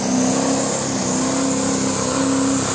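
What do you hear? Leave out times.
Diesel pickup truck's engine pulling a weight-transfer sled under heavy load, held at high, nearly steady revs throughout the pull, with a haze of tyre and dirt noise.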